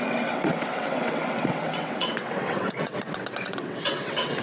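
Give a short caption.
Socket ratchet working on a tractor engine's main bearing cap bolts.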